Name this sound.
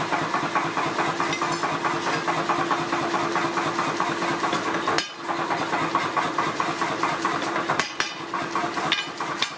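power hammer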